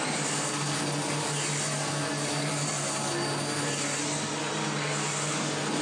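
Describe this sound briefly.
Automatic cardboard cutting machine running: a steady motor and blower hum under a broad hiss.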